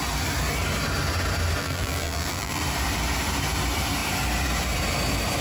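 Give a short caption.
Beckett oil burner firing: a steady deep rumble from the burner's blower and flame with an even hiss on top.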